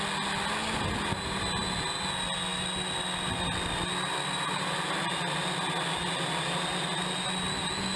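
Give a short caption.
Hexacopter's electric motors and propellers whining steadily in flight, heard from the camera mounted on the craft, the pitch wavering slightly as the throttle changes. Wind rumbles low on the microphone now and then.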